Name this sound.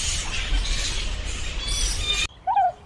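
flying fox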